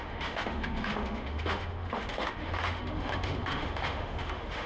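Irregular clicks, knocks and rattles from road bicycles being taken into a concrete pedestrian tunnel, over a low rumble.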